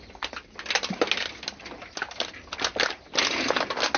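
Dog eating from a plastic bowl, chewing and crunching its food in irregular crackling clicks that grow busier near the end.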